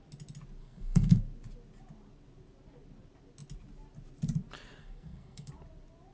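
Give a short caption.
Computer keyboard typing: scattered keystrokes with short pauses, a few of them heavier thumps.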